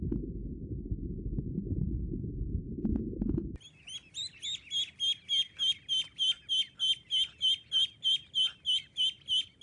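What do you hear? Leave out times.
A run of separate animal sounds.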